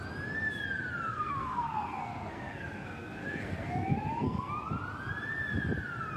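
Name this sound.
fire engine siren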